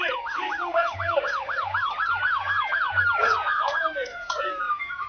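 Police car sirens: one yelping rapidly up and down, about four times a second, over a slower rising and falling wail. The wail winds down in pitch near the end.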